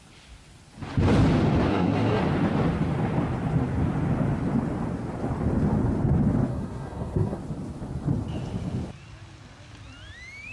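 A loud thunderclap cracks about half a second in and rolls away in a long rumble that fades out over the next several seconds. A few faint rising chirps follow near the end.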